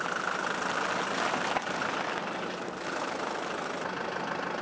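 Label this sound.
car engine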